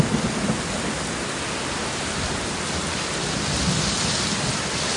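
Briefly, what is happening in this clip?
Thunderstorm.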